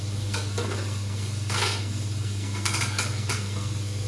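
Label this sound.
hum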